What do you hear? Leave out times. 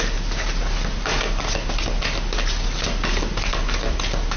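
A deck of oracle cards being shuffled by hand: a steady run of quick, crisp card clicks and slides.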